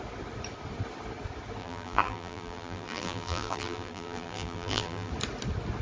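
Steady low background hum with a few small, sharp clicks and taps: one louder click about two seconds in, then a loose run of lighter ticks over the next few seconds.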